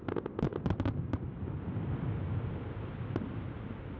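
Aerial fireworks display: a rapid run of bangs and crackles for about a second and a half, then a steady rumbling haze with one more single sharp bang about three seconds in.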